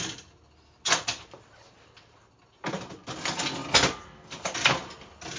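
An old fruit machine clattering mechanically: about six short bursts of clacking and clunking, a second or so apart, with quiet gaps between.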